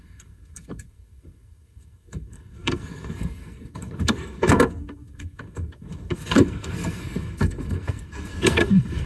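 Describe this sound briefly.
Irregular clicks, knocks and rustling from hands handling wiring and hardware in the cramped space under a boat's dash.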